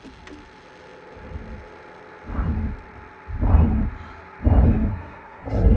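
A received radio-telescope signal played aloud through an amplifier and speakers: a train of deep pulses about one a second, an amplitude-modulated pulse signal. The first pulse is faint and the next ones come louder as the volume comes up, over a faint steady hum.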